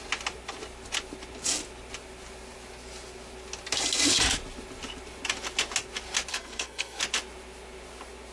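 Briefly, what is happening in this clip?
Small metal clicks and snaps from a record changer's levers and linkage being worked by hand, scattered through.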